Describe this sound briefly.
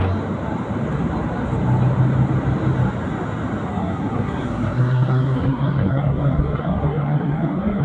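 Airport apron shuttle bus driving, its engine hum and road noise heard from inside the passenger cabin.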